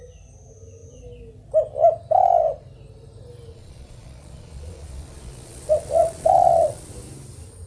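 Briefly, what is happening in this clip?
Spotted dove cooing.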